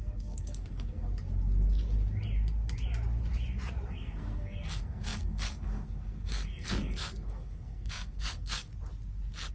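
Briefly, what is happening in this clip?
Hair-cutting shears snipping through quickweave hair, in irregular runs of quick, crisp snips with short pauses between, over a low handling rumble.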